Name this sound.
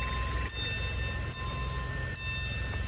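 locomotive bell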